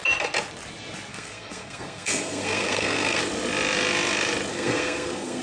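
Portafilter knocking into the group head of a Gaggia Classic Pro espresso machine, then a little over one and a half seconds in its vibratory pump starts with a click and buzzes steadily as an espresso shot is brewed.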